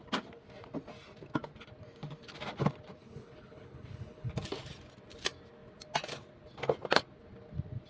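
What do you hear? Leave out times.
Irregular clicks, knocks and rustling of hands handling the cooked banana-leaf parcel and its plate, with the stiff leaf crackling as it is opened, over a faint steady hum.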